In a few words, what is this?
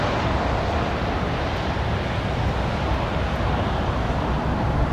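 turboprop aircraft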